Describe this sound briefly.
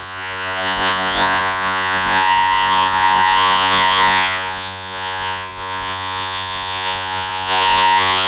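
Electric motor and gear drive of a radio-controlled rock crawler whining at a high pitch. The pitch rises in short glides each time the throttle is pulled. Loud bursts come from the tyres spinning and scrabbling in loose dirt.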